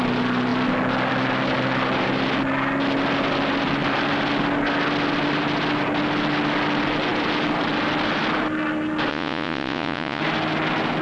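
Aircraft engine droning steadily, its pitch rising slowly throughout, with a few brief dips.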